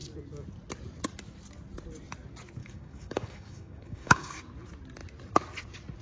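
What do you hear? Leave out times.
Pickleball paddles hitting a plastic pickleball in doubles rallies. There are dozens of sharp pops, each with a brief ring, at irregular intervals.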